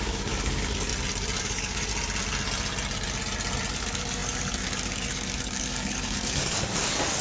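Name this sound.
car engine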